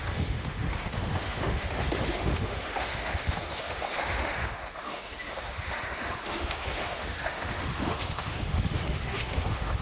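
Wind gusting across the microphone with an uneven rumble, over the wash of river water lapping at the bank.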